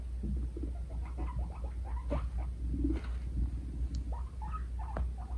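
Two guinea pigs in a dominance fight: a rapid run of short squeaky calls and chattering clicks, with a brief low buzz about three seconds in.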